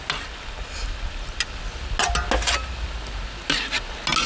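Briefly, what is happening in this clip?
A metal ladle scraping and clinking against a wok and a metal tray as pieces of braised chicken are lifted out, in scattered short strokes.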